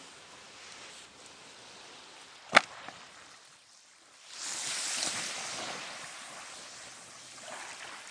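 Small waves washing up a sandy beach: a soft hiss of surf that swells a little under halfway through and slowly dies away. A single sharp click comes shortly before it.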